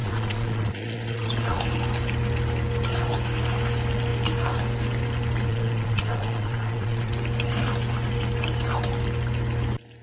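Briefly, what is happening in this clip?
A metal spatula scraping and clinking against a steel kadai as chicken pieces are stir-fried in thick masala, with frying sizzle: the kosha stage of a chicken curry.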